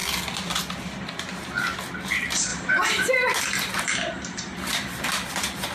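A short stretch of a voice about halfway through, amid scattered rustling and clicking handling noises.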